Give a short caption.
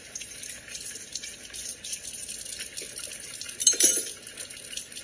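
Tap water running into a kitchen sink while dishes are washed by hand, with dishes and glasses clinking.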